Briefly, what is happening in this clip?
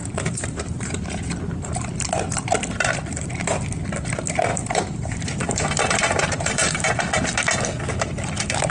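Dog eating dry kibble from a stainless steel bowl: irregular crunching and sharp clicks as the food is bitten and pushed around the metal bowl.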